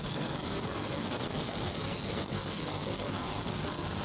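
Straight-knife fabric cutting machine running steadily, its electric motor driving the upright reciprocating blade through a thick stack of garment fabric layers: a constant hum with a high hiss.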